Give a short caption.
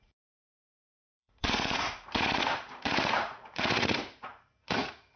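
Vorsk VMP-1X gas-blowback airsoft submachine gun firing, echoing in a concrete room.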